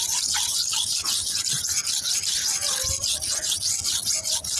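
Knife blade being drawn in repeated strokes across a wet red sharpening stone, a gritty rasping hiss; it stops abruptly just before the end.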